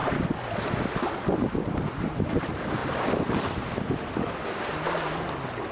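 Wind buffeting the microphone over the rush and splash of water along the hulls of a trimaran under sail, rising and falling unevenly.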